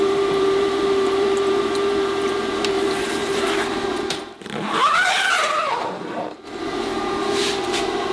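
Mini-greenhouse fog generator and its ventilation fan running with a steady hum, switched on just before. About five seconds in, a brief sound rises and falls in pitch.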